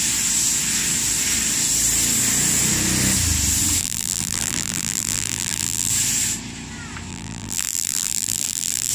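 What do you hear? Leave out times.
Spray gun hissing steadily as it lays on a coat of urethane red paint, with a high whistle over a low rumble.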